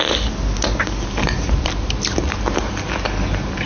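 A bite cracking through the chocolate coating of an ice cream bar, loudest in the first half second. It is followed by scattered soft crunches and mouth clicks of chewing.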